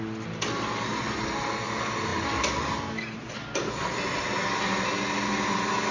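Old 1986 electric juice mixer (blender) running, its motor and blades churning a drink in the jar with a steady whirring noise. The sound briefly drops away about three seconds in, then comes back.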